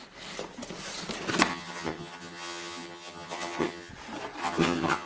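Cardboard shipping box being opened by hand: irregular scrapes, taps and rustles as the lid and inner flaps are lifted and folded back.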